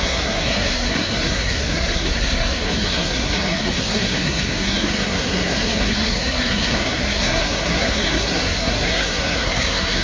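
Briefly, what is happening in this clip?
CSX freight train's cars rolling past at speed: a loud, steady rush and rumble of steel wheels on rail.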